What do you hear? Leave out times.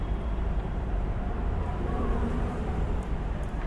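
City street traffic ambience: a steady low rumble of passing vehicles.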